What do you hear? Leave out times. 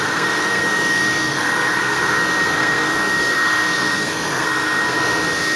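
Vacuum cleaner running steadily with a thin high whine, its hose sucking lint and dust off a tumble dryer's HEPA filter.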